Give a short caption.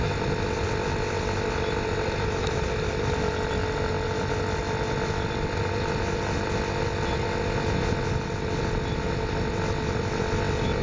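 Motorcycle engine running at a steady cruising speed, its note holding nearly constant, over a rushing noise from the ride.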